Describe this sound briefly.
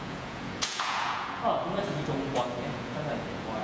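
VFC HK416C gas blowback airsoft rifle fired in semi-auto, one shot at a time, each a sharp crack of gas and cycling bolt that echoes in a large hall.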